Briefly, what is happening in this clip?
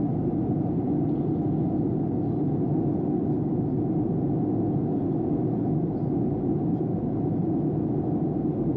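Steady cabin noise inside a Boeing 737-800 in flight: the drone of its CFM56-7B turbofan engines mixed with the rush of air over the fuselage, a constant deep hum at an even level.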